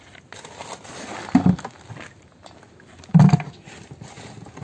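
Boiled sour cherries scooped from the pot and tipped into a metal pan: a wet slosh, then two short, heavy thuds about two seconds apart.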